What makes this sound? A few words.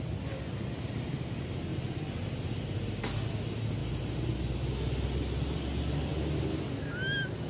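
outdoor ambience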